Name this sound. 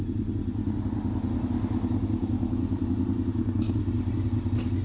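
motorcycle engine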